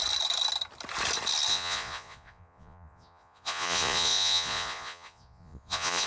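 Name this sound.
engine pull-start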